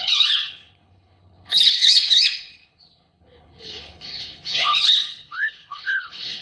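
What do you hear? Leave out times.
Indian ringneck parakeet talking in a high, squeaky mimicked voice: several short phrases with pauses between, full of sliding whistle-like pitch.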